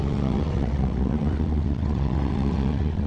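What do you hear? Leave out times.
Motorcycle engines running loud at a drag strip starting line.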